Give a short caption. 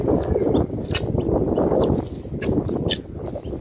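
Helmeted guinea fowl foraging.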